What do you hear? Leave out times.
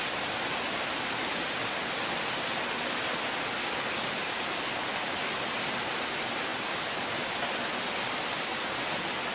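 Steady rain falling, a dense even hiss that holds at one level throughout.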